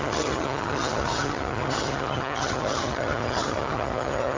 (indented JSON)
{
  "title": "R. Padre Feliciano Domingues - Jardim Mariliza, São Paulo - SP, 02965-140, Brasil - R. Padre Feliciano Domingues, 269 - Jardim Mariliza, São Paulo - SP, Brasil",
  "date": "2019-04-30 20:46:00",
  "description": "Paisagem sonora noturna.",
  "latitude": "-23.48",
  "longitude": "-46.70",
  "altitude": "768",
  "timezone": "America/Sao_Paulo"
}